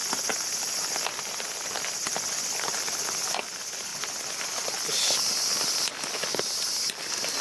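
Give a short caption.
A steady high insect chorus from cicadas and crickets fills the background. Scattered short clicks and light knocks come and go over it.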